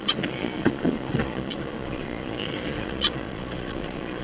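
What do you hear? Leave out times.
Steady low rumble of a car rolling slowly, heard from inside the cabin. Scattered sharp clicks and taps run through it.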